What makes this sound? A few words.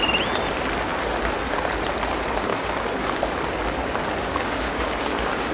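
rain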